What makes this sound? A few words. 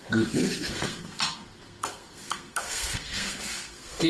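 door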